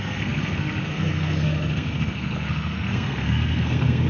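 A motor vehicle's engine running steadily at low revs, a low hum that grows a little louder near the end.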